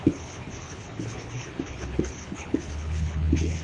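A marker pen writing on a whiteboard, heard very faintly as scattered small ticks of the tip against the board.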